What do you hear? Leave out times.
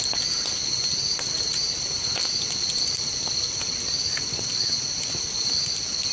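Night chorus of crickets: a high, evenly pulsing trill over a steady higher-pitched drone, with small crackles and pops scattered throughout from a campfire burned down to glowing embers.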